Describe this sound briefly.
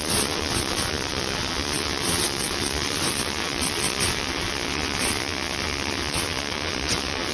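Stream water pouring over a low concrete weir and rushing down a concrete channel: a loud, steady rush of water, the stream running full after rain.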